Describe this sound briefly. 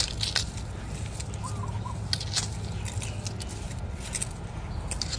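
Birds calling outdoors.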